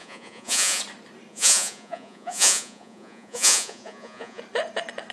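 A cat sneezing again and again, five sharp sneezes about a second apart, followed by a quick run of short clicks.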